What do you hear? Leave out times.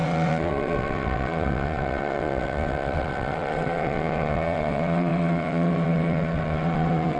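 Outboard motor of a small river boat running steadily under way.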